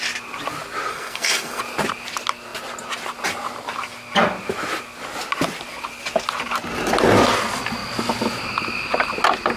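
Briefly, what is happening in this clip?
Scattered clicks, knocks and handling sounds with footsteps of a person walking outdoors in the dark. A faint steady high tone comes and goes behind them.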